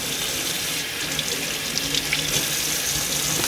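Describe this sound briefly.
Tap water running steadily from a gooseneck faucet into a stainless steel sink during handwashing.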